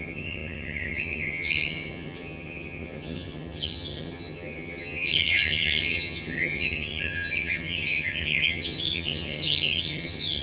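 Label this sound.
birds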